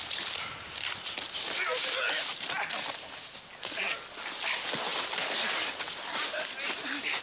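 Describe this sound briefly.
Two men fistfighting on dry dirt: scuffling and scraping of feet and bodies, with short grunts.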